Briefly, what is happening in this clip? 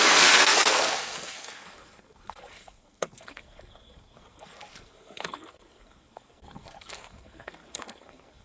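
Outdoor water sounds.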